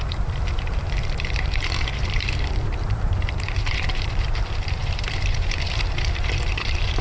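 Liquid toilet-bowl cleaner pouring in a thin stream into a plastic soda bottle: a steady crackly trickle and splash, over a low steady rumble.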